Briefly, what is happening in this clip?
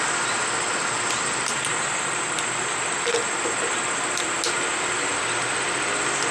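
Small screwdriver working tiny screws into a clamshell handlebar grip.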